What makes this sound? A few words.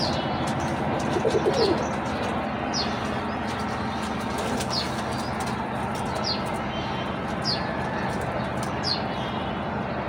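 pigeon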